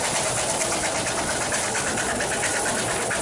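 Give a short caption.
Ffestiniog Railway narrow-gauge steam train running, a loud steady noise of the train on the rails.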